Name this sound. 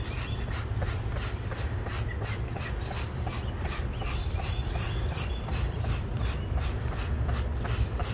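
spray bottle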